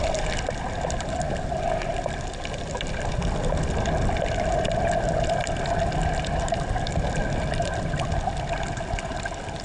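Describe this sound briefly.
Water moving around a camera held underwater while snorkeling.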